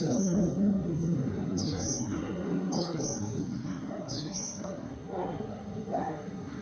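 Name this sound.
sunbird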